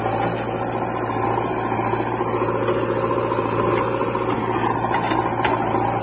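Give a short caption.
Diesel engines of a Mahindra 475 DI tractor and a JCB 3DX backhoe loader running steadily side by side.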